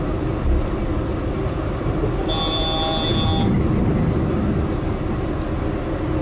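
Yurikamome rubber-tyred automated guideway train running along its elevated track, heard inside the cabin as a steady rumble. A steady high tone sounds for about a second a little before the middle, while the rumble swells briefly.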